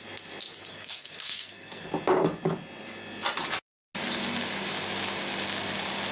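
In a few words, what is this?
simmering sauce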